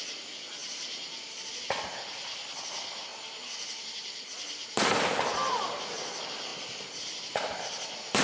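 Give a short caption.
Aerial firework shells bursting.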